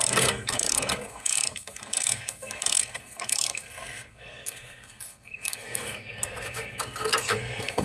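Socket ratchet clicking in quick runs as a shroud bolt in the Wisconsin engine's cast iron is backed out, coming loose easily. The clicking stops about three and a half seconds in, and fainter scattered clicks follow near the end.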